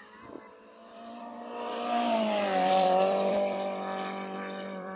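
Rally car engine held at high revs as the car approaches and passes on a gravel stage. It grows loud about two seconds in, with a hiss over it at its loudest, dips in pitch, then fades away.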